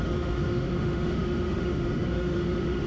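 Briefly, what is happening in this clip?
Yamaha F1ZR's two-stroke single-cylinder engine with a KBRS aluminium slip-on silencer, running flat out near top speed.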